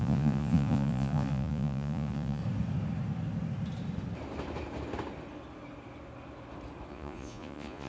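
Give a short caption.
LEW electric mining locomotive hauling a coal train past at close range.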